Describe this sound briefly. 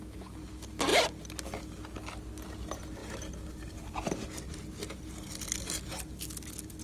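Zipper of a small bunny-shaped silicone pouch being pulled.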